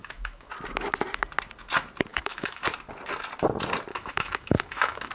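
Foil wrapper of a Yu-Gi-Oh! booster pack being torn open and crinkled by hand, a run of sharp crackles and crumples.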